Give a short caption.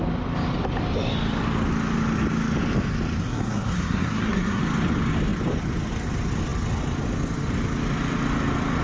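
An engine running steadily with an even low hum throughout.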